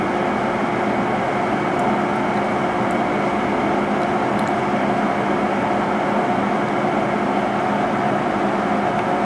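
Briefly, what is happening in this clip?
Toaster reflow oven running with a steady hum while it heats a circuit board through the soak stage toward reflow.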